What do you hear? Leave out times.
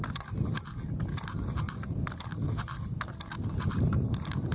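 Footsteps walking on an asphalt lane, a steady run of scuffs and taps, over a low uneven rumble of wind on the microphone.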